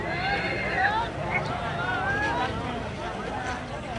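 A horse whinnies in the first second, a high, quavering call, over the steady chatter and shouts of a crowd.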